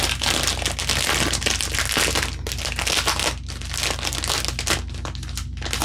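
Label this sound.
plastic bag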